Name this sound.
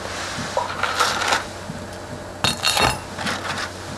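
plate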